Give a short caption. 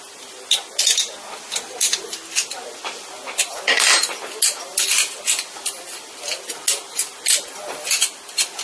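Small metal parts and hand tools clicking and clinking against each other and the bench as small aluminium lever parts are handled and fitted together: many short, sharp clicks at irregular intervals, a few of them louder.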